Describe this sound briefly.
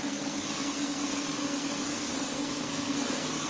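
Rows of ring spinning frames running in a spinning mill, thousands of spindles making a loud, steady whir with a low hum underneath.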